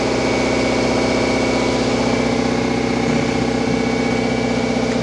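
An engine running steadily at a constant speed, with a thin steady whine above it.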